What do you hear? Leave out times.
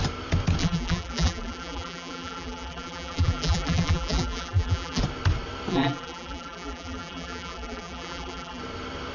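Typing on a computer keyboard.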